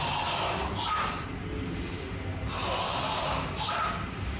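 A group of karate students breathing forcefully in unison as part of a kata: two long hissing breaths, each about a second long and each closed by a short sharp burst.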